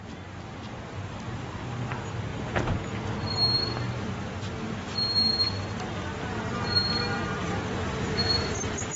Soundscapes > Urban
JUEGO DE VOCES Y ECO EN EL TUNEL BAJO LA IGLESIA DE LOS DOLORES - TEGUCIGALPA
Voices playing games in a tunnel under the Los Dolores church